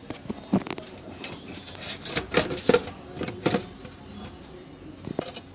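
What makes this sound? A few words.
computer case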